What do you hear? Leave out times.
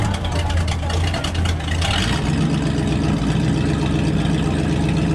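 V8 exhaust of a white 1970s Chrysler coupe idling steadily.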